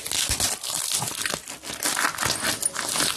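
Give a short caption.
Clear packing tape and plastic wrap being torn and crinkled off a cardboard parcel by hand, in irregular rasping tearing strokes.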